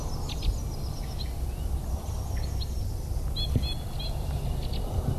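Songbirds calling in the background: short high chips in quick groups of two to four, with a few down-slurred notes, over a low steady rumble. A single soft knock about three and a half seconds in.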